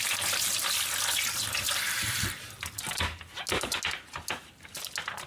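Kitchen faucet running as hands are rinsed under it, stopping about two and a half seconds in. Then several sharp clicks and knocks of a plastic food container and its lid being handled on a cutting board.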